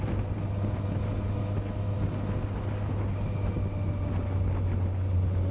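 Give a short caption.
Motorcycle engine running steadily while riding along a road, its note rising and falling gently with speed, with wind rushing over the microphone.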